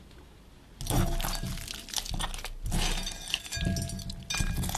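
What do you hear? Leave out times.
A thin plastic packet of glitter and beads crinkling loudly as it is handled and torn open over a glass bowl. Earlier there is a short quick run of sharp clicks.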